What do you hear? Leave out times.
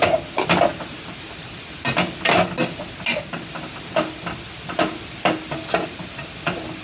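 Spatula knocking and scraping against a nonstick cooking pot while stirring, giving a string of irregular sharp clicks and taps.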